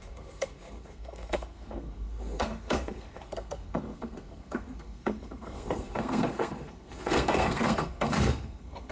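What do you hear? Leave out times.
Brother inkjet printer printing.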